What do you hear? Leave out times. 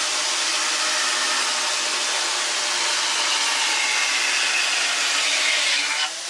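Electric chainsaw cutting into a cedar log at full speed.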